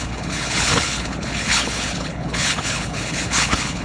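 People bouncing on a trampoline, heard through a phone resting on the mat: a rough rubbing, scraping rush that surges about once a second with each bounce, over wind noise on the microphone.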